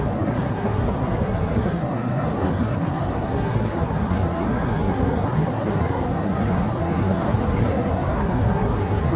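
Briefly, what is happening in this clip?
Long metro-station escalator running steadily as it carries riders up, a continuous mechanical rumble and hum.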